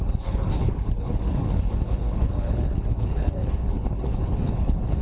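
Jeep Wrangler driving along a paved road at steady speed: a constant low rumble of engine and road noise, picked up by a hood-mounted camera with wind on the microphone.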